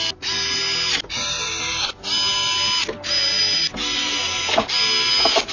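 Small electric screwdriver's motor whining in about seven short runs of just under a second each, with brief stops between, as it drives the radiator mounting screws into the PC case's top panel.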